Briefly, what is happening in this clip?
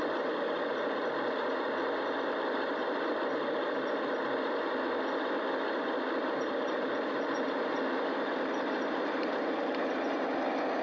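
Large-scale garden-railway diesel locomotive running, a loud, steady engine-like noise that holds unchanged throughout.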